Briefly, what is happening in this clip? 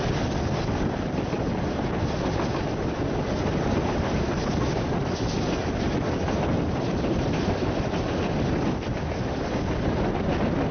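A steam-hauled heritage train running steadily, heard from an open carriage window: the continuous rumble and clatter of steel carriage wheels on the rails, with South Australian Railways 520-class 4-8-4 steam locomotive 621 working at the head of the train.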